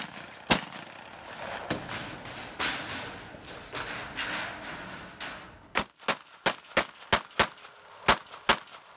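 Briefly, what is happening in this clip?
Gunshots from a long gun fired in strings during a 3-gun stage run.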